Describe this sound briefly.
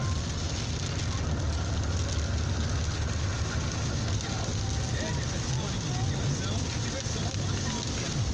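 Car cabin noise while driving: a steady low road and engine rumble, with rain on the windshield and roof.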